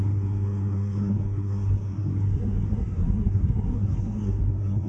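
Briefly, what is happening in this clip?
Tour boat's engine running at a steady cruising drone, heard on board.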